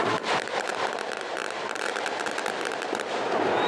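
Firecrackers going off in a rapid, irregular string of sharp pops, starting a moment in and lasting about three seconds.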